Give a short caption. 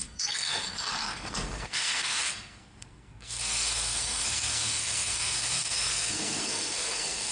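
Aerosol can spraying onto a rusty steel sword blade.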